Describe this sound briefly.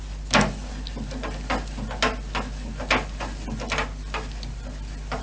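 Irregular light clicks and ticks from hand adjustment of a jointer-planer's thickness table, its locking knobs and height handwheel, over a faint steady low hum. The planer is not running.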